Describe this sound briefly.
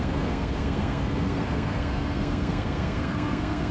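Riding noise from a KTM Duke 250 single-cylinder motorcycle at steady road speed: the engine running under heavy wind rush on the microphone.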